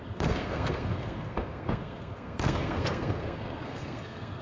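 Aerial fireworks shells exploding: two loud bangs about two seconds apart, each trailing off slowly, with several smaller pops and cracks in between.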